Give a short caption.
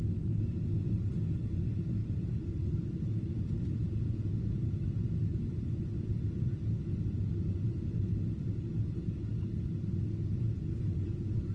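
Airliner cabin noise on approach to landing: a steady low rumble of the engines and the airflow past the fuselage.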